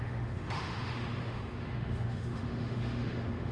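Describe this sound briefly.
Ice hockey play.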